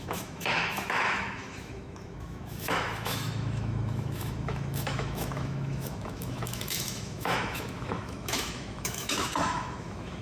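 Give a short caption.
Kitchen knife cutting through raw sweet potato and knocking on a wooden cutting board.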